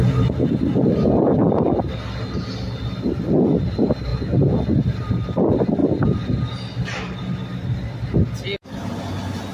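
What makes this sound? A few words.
boat engine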